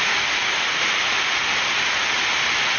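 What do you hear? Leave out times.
Very heavy rain, a loud, steady, even hiss of water pouring down and beating on a sheet-metal shop roof.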